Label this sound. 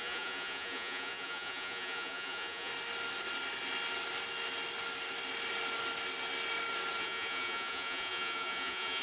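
ducted fan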